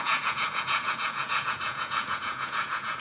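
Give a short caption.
Märklin model freight train rolling past on metal track, its wagons making a fast, even clatter.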